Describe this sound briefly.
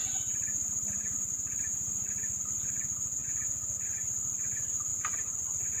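Forest insects calling in chorus.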